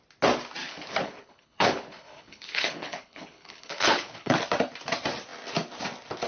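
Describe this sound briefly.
Foam radio-controlled model aeroplane cracking and crunching under stiletto heels stamping on it: a long irregular run of sharp cracks and snaps.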